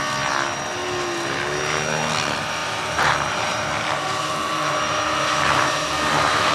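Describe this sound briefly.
Large scale model Agusta-Westland EH101 radio-controlled helicopter in flight, its electric drive and rotors giving a steady whine over a low rotor hum. The whine rises and falls slightly in pitch as the helicopter manoeuvres and comes in low.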